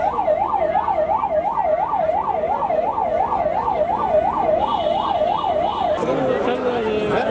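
A siren wails in a fast up-and-down sweep, about two and a half cycles a second, then cuts off about five and a half seconds in. A crowd's mingled voices follow.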